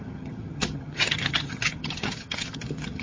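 Thin clear plastic packaging crinkling as it is handled, a dense run of sharp crackles starting about half a second in.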